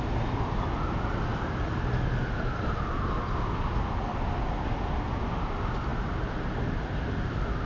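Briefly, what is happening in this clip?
A siren wailing.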